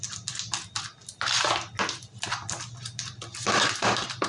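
A fork mashing overripe bananas in a plastic bowl, in irregular squishing strokes, with a few louder ones about halfway and near the end.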